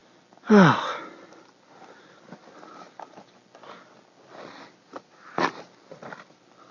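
Footsteps crunching in snow beside a pickup, with scattered small clicks and a sharper knock near the end. About half a second in there is one short sound that falls steeply in pitch.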